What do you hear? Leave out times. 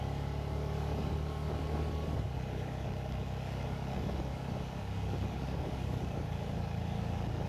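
Can-Am three-wheeled motorcycle's engine running under way.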